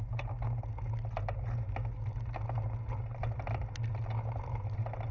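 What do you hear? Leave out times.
Wind buffeting the microphone of a handlebar-mounted action camera on a moving bicycle: a loud, steady low rumble, over the hiss of tyres on a wet road, with scattered short ticks.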